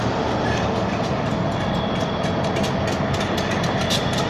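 Union Pacific locomotive 623 moving slowly toward a grade crossing: a steady rumble of engine and rolling wheels, with faint scattered clicks on top.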